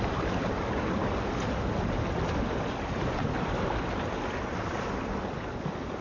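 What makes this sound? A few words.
ocean waves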